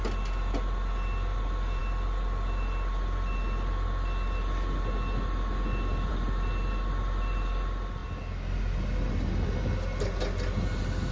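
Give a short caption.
Fassi F660 truck-mounted loader crane under power: the truck engine runs at raised revs driving the hydraulic pump, with a steady hydraulic whine.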